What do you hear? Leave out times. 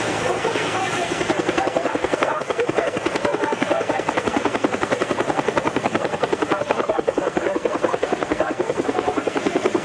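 Bell AH-1S Cobra attack helicopter flying a display pass, its two-blade main rotor beating in a fast, even thud.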